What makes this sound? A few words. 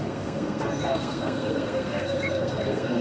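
street ambience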